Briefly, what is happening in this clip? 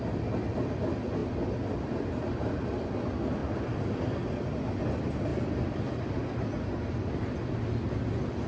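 Freight train's tank cars and boxcars rolling across a steel truss bridge: a steady rumble of wheels on rail.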